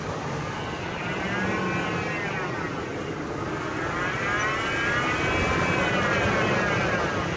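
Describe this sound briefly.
2001 Ford F-150 engine running with a high-pitched whine from the front belt drive that swells up and down in pitch several times. The owner suspects a failing idler pulley bearing or sand in the belt drive.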